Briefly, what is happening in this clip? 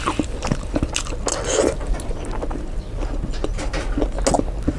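Close-miked chewing and lip smacking of a person eating rice and fried fish by hand: a steady run of sharp, wet mouth clicks over a low hum.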